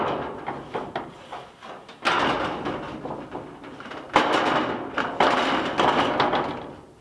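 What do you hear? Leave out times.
Corrugated metal roofing being handled.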